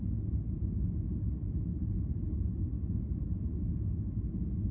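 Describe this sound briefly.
Boeing 737-800 heard from inside the passenger cabin: a steady, even low rumble of engines and airflow with a faint steady whine above it.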